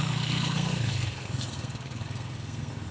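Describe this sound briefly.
A motor vehicle passing close by.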